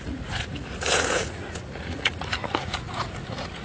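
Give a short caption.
Close mouth sounds of a man biting and chewing a raw green chili: small crisp crunches and chewing.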